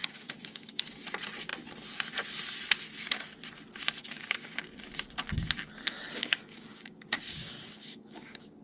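A sheet of paper being folded and creased by hand, rustling and crinkling with many short sharp crackles as the fold is pressed flat. A soft low thump about five seconds in.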